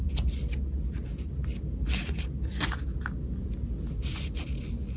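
Thin paper pages of a small old pocket book being turned by hand: several soft, separate rustles and flicks of paper, over a faint steady low hum.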